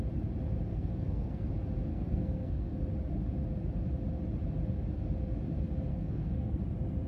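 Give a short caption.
Cabin sound of a Boeing 737-300's CFM56-3B2 turbofan engines at takeoff thrust, heard over the wing.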